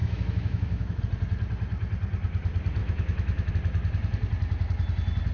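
2024 Royal Enfield Bullet 350's 349 cc single-cylinder engine idling just after being started. Its exhaust gives a steady, even pulsing beat.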